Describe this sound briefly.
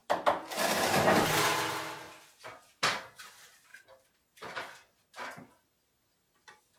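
A long scrape and knocks of a heavy stove-fireplace being shifted on wooden boards.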